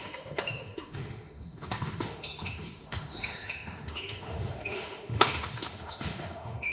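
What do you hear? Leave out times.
Doubles badminton play on a wooden indoor court: irregular sharp knocks of rackets striking the shuttlecock and feet landing, with short high squeaks of court shoes.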